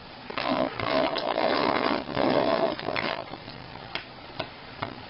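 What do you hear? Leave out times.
Wooden cubes of a snake cube puzzle clicking and knocking against each other and the desk as the elastic-strung chain is twisted and folded into a cube. There are many separate clicks, with three busier stretches of rapid handling.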